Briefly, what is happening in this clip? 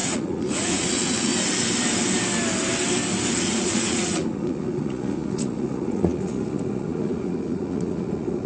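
Cordless drill with a small twist bit boring centre holes into the ends of a firewood blank, marking its centres for mounting on a lathe. It comes in a few short bursts.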